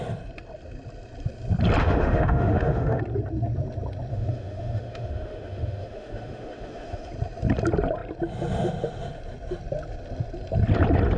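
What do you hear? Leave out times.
Scuba diver breathing through a regulator underwater.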